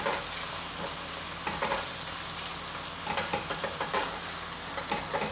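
Chopped onion, ginger-garlic paste, whole dried red chillies and diced tomato sizzling in hot oil in a non-stick wok, with a spatula stirring and scraping through them in short, irregular strokes.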